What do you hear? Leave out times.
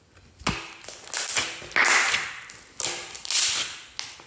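Glossy slime being stretched, pressed and kneaded by hand: sticky squishing with sharp clicks and crackles.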